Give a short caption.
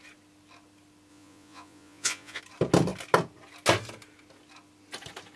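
Hands handling electrical wire and small tools on a workbench: scattered clicks, rustles and light knocks.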